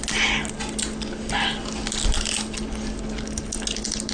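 Shells of boiled shrimp and king crab legs being cracked and peeled by hand: scattered sharp crackling clicks and crinkles.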